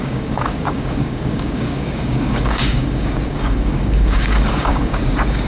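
Sheets of paper being handled and shuffled: soft, scattered rustles and crinkles, faint against quiet room tone, with a sharper crackle about two and a half seconds in and a busier patch of rustling a little later.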